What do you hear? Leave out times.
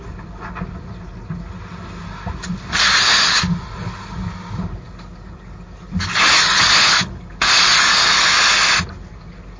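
Wet (vapour) blasting cabinet: its pump runs with a steady low hum and water churning.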